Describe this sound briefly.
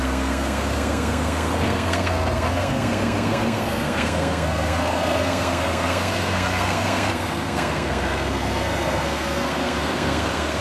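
Diesel engines of a Caterpillar 345B L excavator and a Caterpillar 740 articulated dump truck running while a bucket of dirt is dumped into the truck's body.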